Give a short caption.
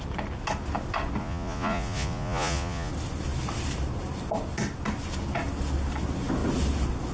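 Goats moving about in a straw-bedded pen: scattered sharp knocks and clicks.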